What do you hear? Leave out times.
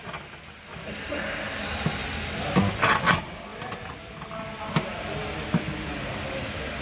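Sharp metal knocks at irregular intervals, some in quick clusters, as a dented car sill is pulled out with a pull rod clamped to the panel.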